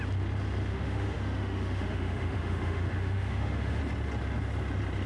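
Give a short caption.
Steers mooing: four calls in quick succession, each rising and falling in pitch.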